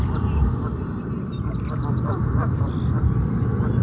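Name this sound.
waterfowl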